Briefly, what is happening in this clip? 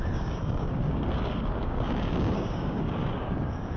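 Wind rushing over a bike-mounted camera microphone, with tyre and road rumble from riding along a sidewalk. A faint thin tone slowly rises and falls behind it.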